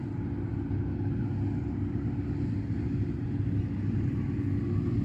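An engine running steadily at a constant speed, a low drone with a steady hum and no change in pitch.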